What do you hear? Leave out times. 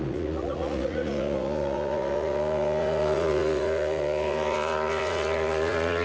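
1000 cc superstock racing motorcycles at full race pace. Each engine's note climbs in steps as it shifts up and drops away under braking and downshifts, over several passes.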